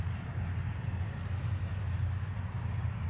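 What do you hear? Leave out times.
Boeing B-29 Superfortress's four Wright R-3350 radial piston engines running at low taxi power, a steady low propeller throb.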